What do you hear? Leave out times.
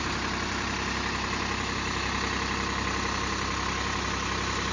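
Swaraj 744 XT tractor's three-cylinder diesel engine working in mud.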